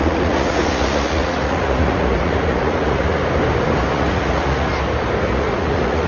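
Boeing 737-700's CFM56-7B turbofan engines climbing out after take-off: a steady, low, hissing jet noise.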